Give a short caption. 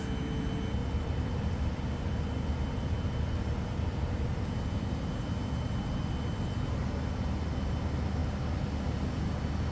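Steady drone of machinery around a parked airliner on the ramp: a low hum under a spread of noise, with a faint steady whine.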